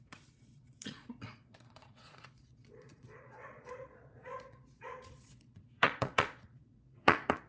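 A dog barking in a small room: fainter short sounds about two and a half to four and a half seconds in, then two pairs of loud, sharp barks near the end.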